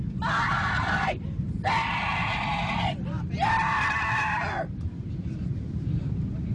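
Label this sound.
woman screaming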